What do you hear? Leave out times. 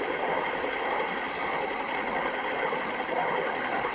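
OO-gauge model train running, heard from on board: a steady whir and rattle from its small electric motor, gears and wheels on the track.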